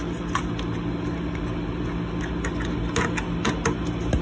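A few small sharp clicks and taps of a screwdriver working the screws of a metal CPU-cooler backplate, one about half a second in and a quick run of three or four near the end, over a steady low hum.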